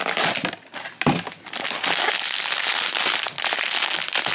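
Silver foil blind bag crinkling loudly as hands pull it from its box and handle it, a few short rustles at first, then dense, continuous crinkling from about two seconds in.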